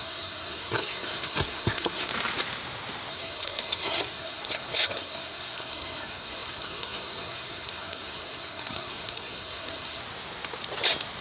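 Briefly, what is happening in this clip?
A hurricane lantern being handled.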